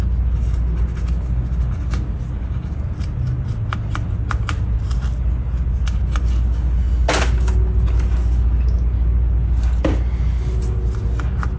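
Foam-tipped swab scrubbing old thermal paste off a chip on a circuit board: a run of light scratchy rubbing with scattered small ticks. Two sharper clicks stand out, about seven and nine and a half seconds in.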